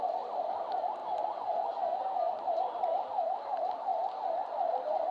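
Police vehicle siren sounding in a fast yelp, its pitch rising and falling about three times a second.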